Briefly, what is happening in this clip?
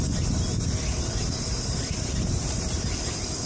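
Steady high insect chorus of crickets or cicadas.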